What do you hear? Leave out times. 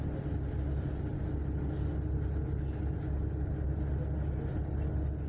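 Steady rumble of a natural-gas-powered air-conditioned bus under way, its engine and road noise heard from inside the cabin.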